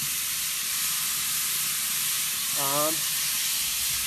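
Par-cooked broccoli dressed in garlic vinaigrette sizzling steadily on the hot grate of a Komodo Kamado charcoal grill, just dumped onto it.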